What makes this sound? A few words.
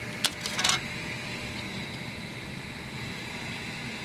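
fan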